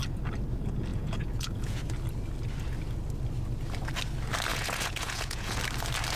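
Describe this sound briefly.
Close-up chewing and biting into a hot dog with small wet clicks.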